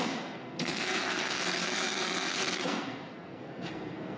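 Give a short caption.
Electric arc welding.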